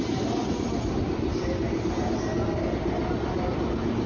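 Red Meitetsu electric commuter train pulling out of the station and drawing away, its motors and wheels on the rails making a steady running rumble.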